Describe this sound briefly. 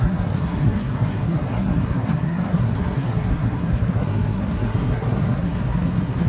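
Inside a car's cabin at about 227 km/h: a steady engine drone under loud wind and tyre noise.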